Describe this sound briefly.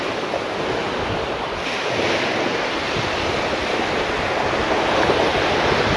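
Small sea waves breaking and washing up the beach, rising and easing in slow surges.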